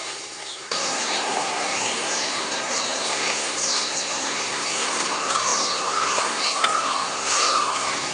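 Small wild birds chirping over a steady outdoor hiss: many quick, high notes sweeping downward, and in the second half a run of four arching notes, each rising then falling. The background jumps louder about a second in.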